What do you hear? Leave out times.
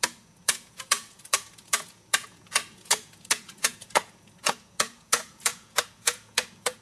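Tomahawk chopping at a green bamboo pole laid across a log.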